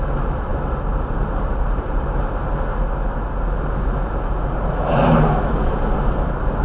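Steady road noise of a car driving at about 32 mph, with tyre and engine rumble heard from inside the cabin. The noise swells briefly about five seconds in.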